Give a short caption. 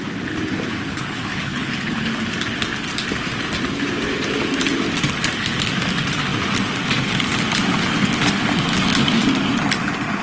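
H0-scale model trains running on the track, the BR 64 tank steam locomotive and its wagons approaching: a steady rumble of motor and wheels with many irregular clicks from wheels and rail joints, growing louder as the train nears.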